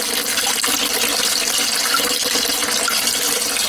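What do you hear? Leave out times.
Soft, steady rain, a dense patter of many small drops.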